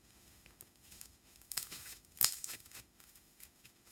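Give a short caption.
Hands squeezing and pulling glossy slime: sticky crackling and popping in irregular bursts with quiet gaps between.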